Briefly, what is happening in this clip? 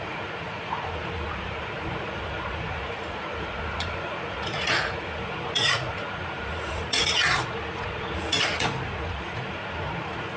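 Spatula clinking and scraping against a metal kadhai as chow mein noodles boiling in water are stirred and separated.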